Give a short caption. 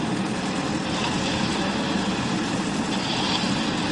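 Engine of a self-loading concrete mixer running steadily.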